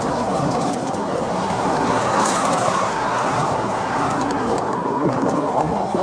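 Strong wind blowing steadily: a dense rushing noise with faint crackles scattered through it.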